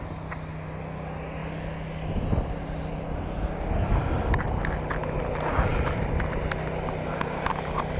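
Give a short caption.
Riding noise from a camera on a moving bicycle: wind rumbling on the microphone over tyre noise on paving, with a steady low hum under it for the first two-thirds.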